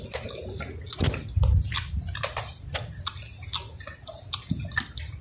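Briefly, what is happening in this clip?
A kitten chewing a piece of chicken.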